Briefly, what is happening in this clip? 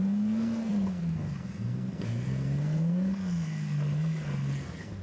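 Jeep TJ Wrangler engine revving up and down under throttle as it crawls over boulders.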